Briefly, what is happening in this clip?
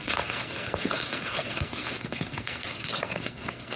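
Paper rustling faintly as a square sheet is folded by hand and one flap is tucked into another.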